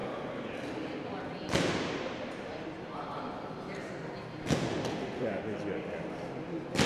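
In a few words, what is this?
thud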